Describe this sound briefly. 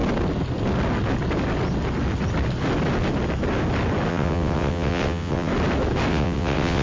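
Steady wind buffeting the microphone of a moving motorbike, with the ride's vehicle noise underneath.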